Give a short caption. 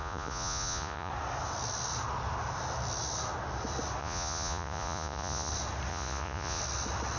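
An insect chirping steadily outdoors.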